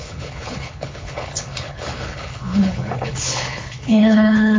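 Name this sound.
humming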